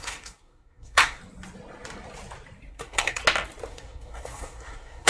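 Knocks and clatter of a computer keyboard being handled and set down on a workbench: a few sharp knocks, the loudest about a second in and just before the end, with a quick run of clicks in the middle.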